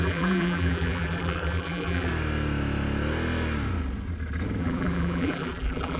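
Can-Am Renegade XMR 1000 ATV's V-twin engine revving up and down as the quad rides through a muddy puddle, its pitch rising and falling several times and easing off about three and a half seconds in.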